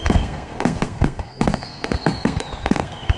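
Aerial firework shells bursting overhead in a rapid, irregular string of sharp bangs, a dozen or more, with a high whistle falling in pitch through the middle.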